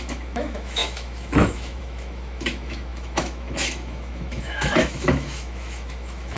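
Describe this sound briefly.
Scattered knocks and clicks of hand assembly work, a screwdriver and slatted enclosure panels being handled.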